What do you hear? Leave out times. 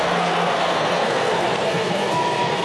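Steady noise from a baseball stadium crowd, reacting to a home run.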